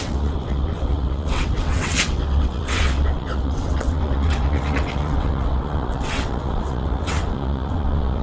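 A grooming brush drawn through a Shetland sheepdog's thick double coat: about ten short swishing strokes at uneven intervals, over a steady low background rumble.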